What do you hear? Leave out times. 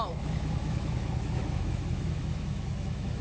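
A steady low mechanical hum, like a motor or engine running, with a few short knocks and faint voices over it.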